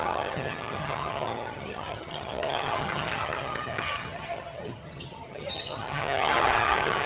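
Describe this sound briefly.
Basketball game in a gymnasium: a basketball bouncing on the hardwood court, with repeated short thuds, under the talk of spectators and players.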